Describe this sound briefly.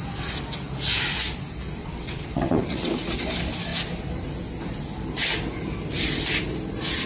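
Crickets chirping in repeated pulsing trills, with a series of short sharp rustles and swishes.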